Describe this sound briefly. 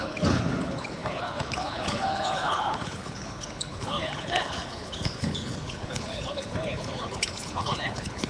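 Footballers shouting and calling to each other across the pitch, with occasional thuds of the ball being kicked.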